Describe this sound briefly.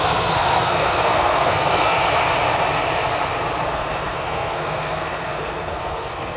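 Jet engines of an Airbus A320-216, its CFM56 turbofans, running at low taxi thrust as the airliner turns at the runway end; a steady rushing hiss and rumble that fades gradually.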